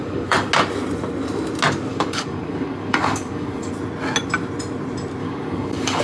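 Ceramic dishes and small cups knocking and clinking as they are set down and moved about: two loud clacks about half a second in, then a few lighter, scattered ones, over a steady low hum.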